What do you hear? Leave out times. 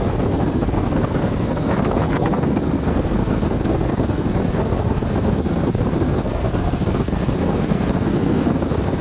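Loud, steady wind rush buffeting the camera's microphone at downhill longboarding speed, heaviest in the low rumble, with a couple of brief surges.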